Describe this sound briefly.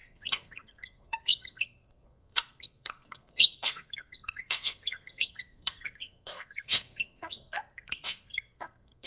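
Budgerigars chirping and warbling: a quick run of sharp chirps and chatter.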